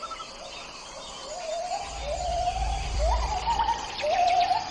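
A gibbon whooping in a series of rising calls, about one a second, growing louder and quicker towards the end, over faint forest insect and bird ambience. A low rumble swells briefly about halfway through.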